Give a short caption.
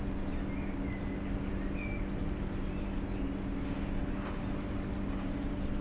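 Steady low hum over an even background noise.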